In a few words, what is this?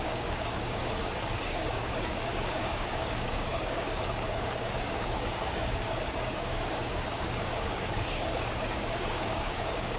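waterfall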